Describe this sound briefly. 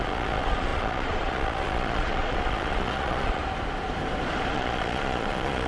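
Vauxhall Omega 3.2 24v V6 engine running while the car is driven, picked up by a microphone in the engine bay near the K&N air filter, over a steady wash of road and tyre noise.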